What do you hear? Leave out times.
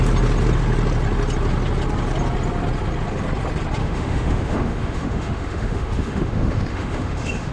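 Massey Ferguson 241 tractor's three-cylinder diesel engine running steadily while driving, heard close up from the driver's seat.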